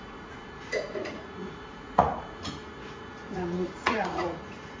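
Kitchen knocks and clinks: a jar and a spatula against a cooking pot and the worktop, four sharp knocks with the loudest a little past two seconds in. A voice speaks briefly about three and a half seconds in.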